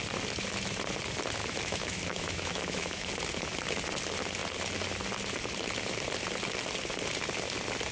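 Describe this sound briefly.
Steady rain: an even hiss of rainfall with a dense patter of individual drops.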